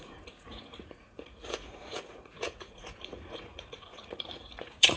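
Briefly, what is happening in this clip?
A person chewing and biting close to the microphone: head cheese and lavash flatbread, with irregular wet mouth clicks and a few sharper crunchy bites scattered through.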